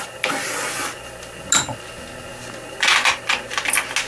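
A drawing crayon scratching over thick paper in short strokes, then a single sharp click and, near the end, a quick run of clicks and rattles as crayon sticks are picked through in their box.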